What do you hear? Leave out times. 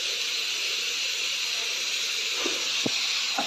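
Steady hiss of potato pieces sizzling in a frying pan on a gas stove.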